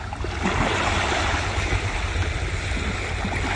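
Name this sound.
ocean waves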